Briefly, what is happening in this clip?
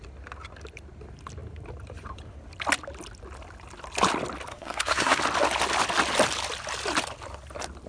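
Water sloshing and splashing as a muddy plastic toy auto rickshaw is swished and rubbed clean by hand under water. It comes in bursts.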